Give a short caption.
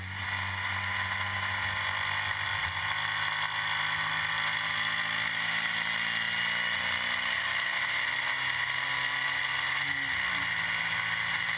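Classic BMW racing sidecar outfit's engine running hard at speed, heard from on board. The revs rise and fall continuously through corners and gear changes.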